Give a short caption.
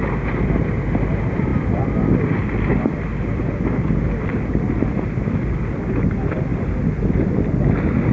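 Steady wind buffeting the microphone aboard a boat on open water, a rushing, fluttering noise concentrated in the lows.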